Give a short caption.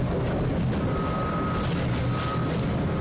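Industrial paper shredder running with a steady, heavy rumble as it tears up paper from a roll.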